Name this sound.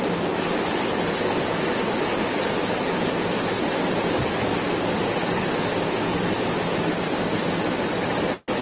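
background noise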